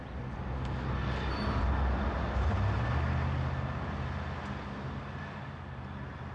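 A road vehicle passing by: engine hum and road noise swelling to a peak about one and a half to two and a half seconds in, then slowly fading away.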